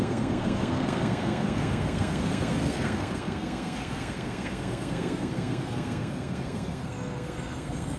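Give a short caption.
Boeing 737-300 jet engines running with a steady deep roar.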